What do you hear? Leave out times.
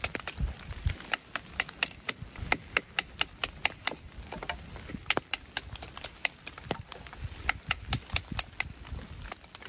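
Kindling being split by batoning: a wooden baton knocking repeatedly on a blade driven down through small sticks.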